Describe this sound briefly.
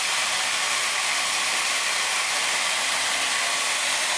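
A pressure washer runs with its lance jetting water into a plastic drum partly full of water, making a steady rushing hiss as it churns the water.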